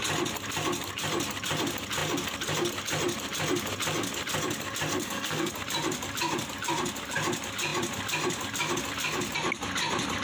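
Old single-cylinder horizontal oil engine, a Pakistani 'Shaheen' of Daska of the Ruston type, about 70 years old, running steadily at slow speed. It gives an even beat of about three strokes a second, with a light metallic clink on each beat.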